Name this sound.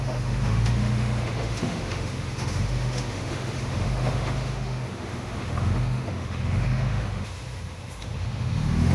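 diesel engine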